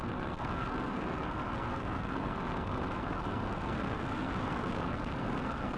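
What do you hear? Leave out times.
Steady road noise inside a car cruising on a highway: tyre and engine noise with a faint steady hum.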